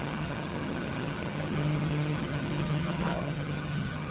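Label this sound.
vehicle engine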